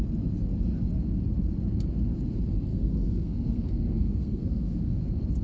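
Steady low rumble of a jet airliner's cabin noise in flight, engine and air noise heard from a window seat inside the cabin, with a faint click about two seconds in.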